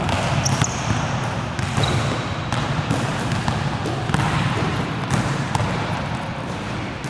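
Basketballs bouncing and knocking on a wooden-style indoor court and backboards, echoing around a large sports hall, with a few brief high squeaks about a second in and near the end.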